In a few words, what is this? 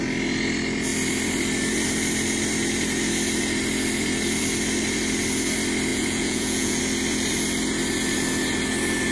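spray gun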